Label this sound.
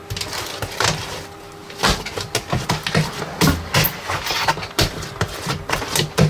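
slime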